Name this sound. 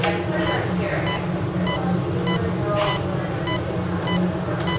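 patient monitor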